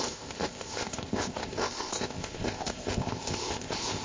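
Irregular small clicks and taps, several a second: forks on porcelain plates and chewing close to clip-on microphones as two people eat.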